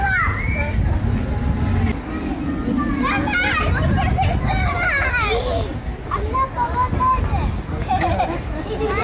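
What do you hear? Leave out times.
Children's voices calling and chattering as they play.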